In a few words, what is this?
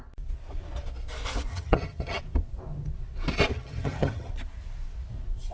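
pouring liquid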